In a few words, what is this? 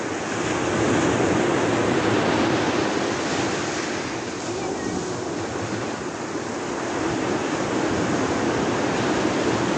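ocean waves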